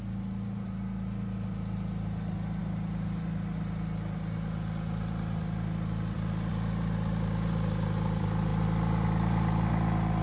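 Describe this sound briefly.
2007 Porsche 911 GT3's 3.6-litre flat-six idling steadily, still warming up after a cold start.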